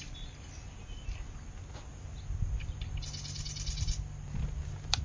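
A bird's rapid rattling trill, about a second long starting about three seconds in, with a shorter one at the very start and a few faint high notes, over a steady low rumble of wind. A single sharp click comes near the end.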